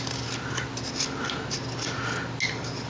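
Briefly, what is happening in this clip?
Carving knife making short slicing cuts in wood, about a dozen crisp scraping strokes spaced irregularly, as it shaves router marks off a roughed-out carving.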